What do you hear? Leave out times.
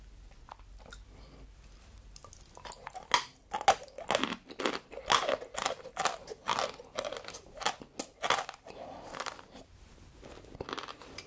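A person chewing food close to the microphone.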